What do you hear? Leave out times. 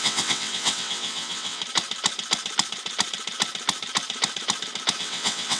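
Small early Briggs & Stratton single-cylinder, air-cooled engine running steadily, its exhaust firing in fast, even pops.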